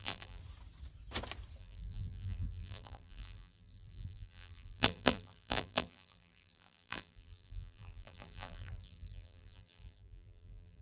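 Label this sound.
bamboo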